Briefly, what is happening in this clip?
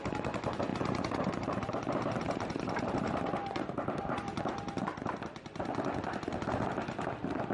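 Paintball markers firing rapid strings of shots, several guns overlapping into a near-continuous crackle.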